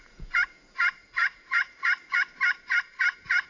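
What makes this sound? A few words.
turkey call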